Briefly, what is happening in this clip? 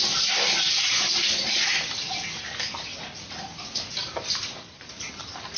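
Water running or splashing.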